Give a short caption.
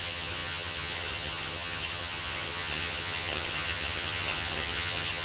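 Rain falling steadily in a constant hiss.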